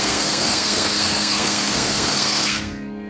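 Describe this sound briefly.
Angle grinder disc working against steel.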